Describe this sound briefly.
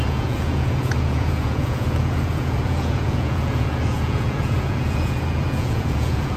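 Tour coach's diesel engine running with a steady low hum, amid street traffic.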